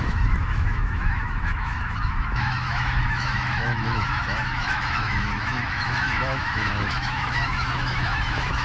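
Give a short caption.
A huge flock of snow geese calling overhead, a dense, unbroken chorus of many overlapping honks.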